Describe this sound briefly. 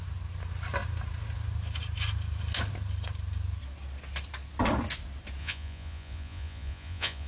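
Irregular sharp knocks and clacks from hand building work, a couple of dozen spread over the stretch, over a low steady hum.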